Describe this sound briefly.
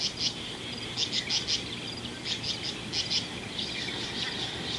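Wild birds calling in the bush.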